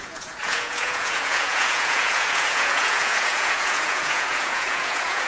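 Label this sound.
audience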